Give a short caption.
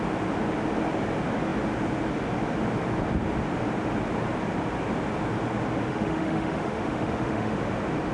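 Steady drone of a container ship's machinery heard from its deck, a constant rushing noise with a few held hum tones over it.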